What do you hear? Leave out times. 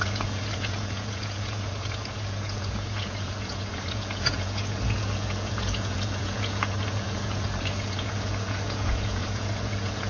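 Saheena frying in hot sunflower oil: a steady sizzle with scattered sharp pops and crackles, over a steady low hum.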